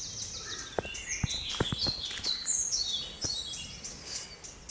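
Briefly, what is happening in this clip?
Several songbirds singing and chirping at once, short overlapping phrases and trills, with a few scattered sharp clicks.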